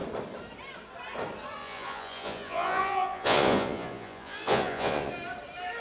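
Heavy thuds of wrestlers' bodies hitting a wrestling ring's mat. One sharp thud comes right at the start, the loudest heavy boom about three and a half seconds in, and a smaller thud a second later, with crowd voices in between.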